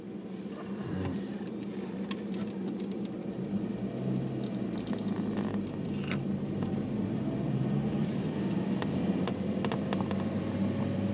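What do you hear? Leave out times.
Car engine hum and road noise heard from inside the cabin while driving.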